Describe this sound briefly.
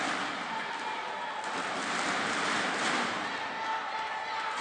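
Large arena crowd shouting and cheering steadily, swelling and easing in waves, through a tense badminton rally.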